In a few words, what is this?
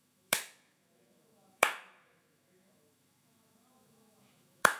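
hand clap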